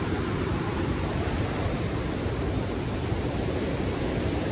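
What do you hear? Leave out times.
Waterfall rushing in a steady, loud roar, in full flow after rain.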